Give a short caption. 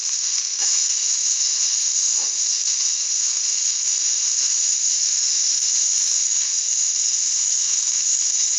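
Oil sizzling steadily in a hot steel pan as sliced onion pieces are dropped in, with a few short knocks as pieces land.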